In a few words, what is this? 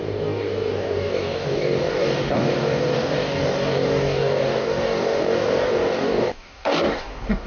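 hammer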